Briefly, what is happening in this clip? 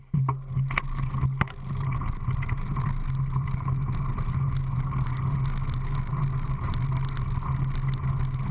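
Mountain bike rolling downhill on a gravel track.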